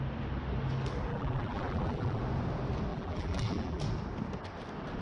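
Ball hockey play: sharp clacks of sticks and ball on a plastic sport-court floor, a few early and several in quick succession from about three and a half seconds in, over a steady noisy background.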